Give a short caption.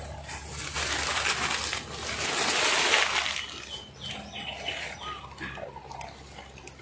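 Leaves and twigs rustling as yanang vine (Tiliacora triandra) leaves are pulled and stripped by hand from a sapling's branches.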